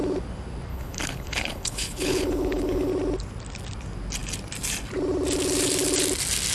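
A drink sucked through a plastic straw from a plastic bag, with a loud slurp about five and a half seconds in. Under it, a phone's ringback tone sounds over the speaker: a short buzzing tone repeating about every three seconds, three times, as the call goes unanswered.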